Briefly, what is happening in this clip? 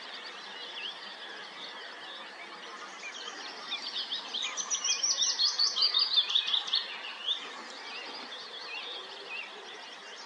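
Songbird singing.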